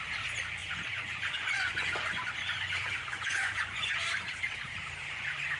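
A flock of 28-day-old broiler chickens clucking and calling as a dense, continuous chatter, with a few louder calls standing out. Under it runs the steady low hum of the shed's ventilation fans.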